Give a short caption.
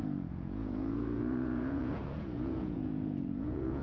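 Yamaha YZ250F four-stroke single-cylinder dirt bike engine under hard acceleration, its pitch climbing and dropping again and again as it revs up through the gears and shifts.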